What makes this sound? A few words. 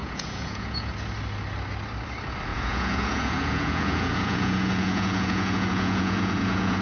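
engine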